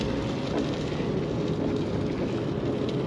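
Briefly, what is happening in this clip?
Electric mobility scooter rolling along a concrete sidewalk: a steady rolling noise with a faint hum and a few light knocks.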